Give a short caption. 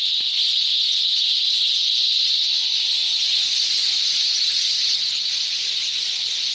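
A large flock of sparrows chirping all at once at their evening roost.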